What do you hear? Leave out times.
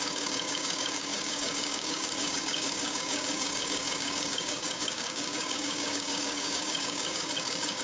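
1951 Singer Featherweight 221 sewing machine stitching fabric.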